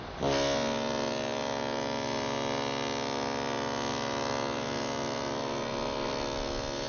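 Queen Mary 2's ship's horn sounding one long blast of about seven seconds: a deep, steady tone that starts and stops abruptly.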